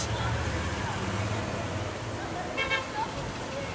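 Steady street traffic noise from below, with a short car horn toot about three seconds in.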